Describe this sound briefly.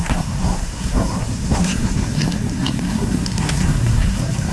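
Wind buffeting the microphone, a steady low rumble.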